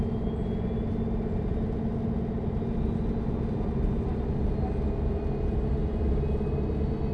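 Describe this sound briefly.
Neoplan N4516 Centroliner Evolution city bus's diesel engine running steadily, heard from inside the passenger cabin during a ride.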